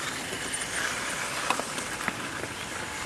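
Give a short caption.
G scale model electric railcar running along garden railway track, its motor and wheels growing louder as it passes close by, with scattered sharp clicks from the wheels on the track.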